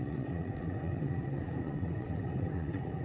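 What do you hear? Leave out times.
Steady rumble of an underground train running, with a thin, steady high whine over it.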